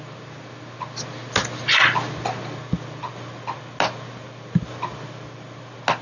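Scattered computer mouse and keyboard clicks: a few sharp single clicks, with a louder brief noisy rustle about one and a half seconds in, over a faint steady low hum.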